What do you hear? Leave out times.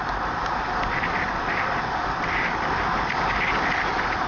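Wind rushing over a Sony HDR-AS30V action camera's microphone on a bicycle travelling at about 40 km/h, mixed with tyre noise on the asphalt. It is a loud, steady rush.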